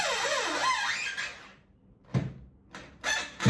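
Corded drill-driver driving a wood screw into MDF with no countersunk pilot hole, its motor pitch wavering up and down under the heavy load for about two seconds. Then a few short sharp knocks.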